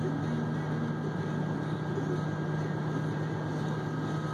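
Haul truck's diesel engine running steadily, a constant low drone heard from inside the cab.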